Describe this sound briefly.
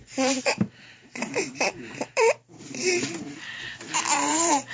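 A baby laughing and babbling.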